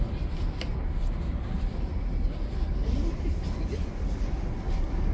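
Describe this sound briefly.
Steady low rumble of a passenger train, heard from inside the carriage, with brief snatches of distant voices.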